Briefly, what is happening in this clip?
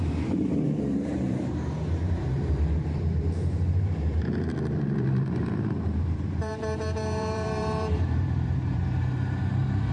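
Diesel engines of semi trucks running as the big rigs drive past one after another at low speed, their engine notes rising and falling as each passes.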